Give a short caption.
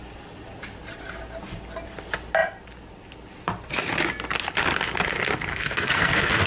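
Macaroni and cheese being mixed in a disposable aluminium foil pan, the foil crinkling with many small crackles.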